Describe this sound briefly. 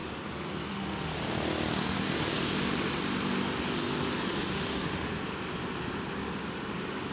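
Motorbike engine running steadily at road speed, with wind rushing past and the engines of nearby motorbikes; the sound swells slightly now and then.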